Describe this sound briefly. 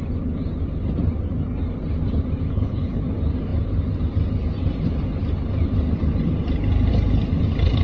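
Diesel engines of a backhoe loader and tractors running at work, a steady low engine note.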